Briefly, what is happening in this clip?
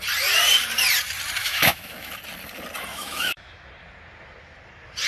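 Arrma Kraton RC monster truck's brushless electric motor whining in two bursts of throttle, its pitch rising and falling.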